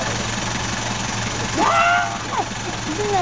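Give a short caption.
People's voices talking in the background over a steady low hum.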